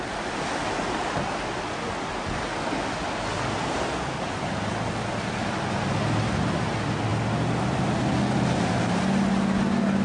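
Steady rushing noise of churned water, with a pickup truck's engine running underneath; its low drone comes in about halfway and grows louder near the end.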